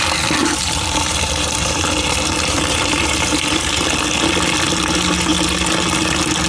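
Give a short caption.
Tap water running steadily and splashing onto a plastic colander and into a bucket as chopped greens are rinsed by hand.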